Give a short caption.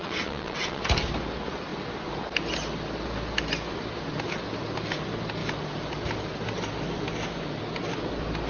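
WPL RC crawler truck, a Toyota Hilux replica, creeping over paper-wrapped tubes: a low steady hum from its small electric drivetrain, with irregular clicks and ticks of plastic and tyres on the tubes.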